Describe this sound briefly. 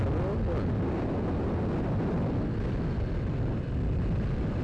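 Motorcycle riding at speed: loud, steady wind buffeting on the microphone, with the engine and road noise underneath.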